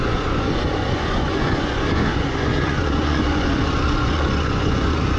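A vehicle on the move: its engine runs under a steady rush of wind and road noise, with a heavy low rumble.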